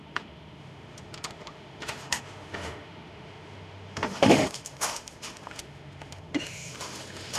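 Scattered light knocks and clicks of footsteps and handling on wooden stairs and decking, with one louder thud about four seconds in, over a faint steady low hum.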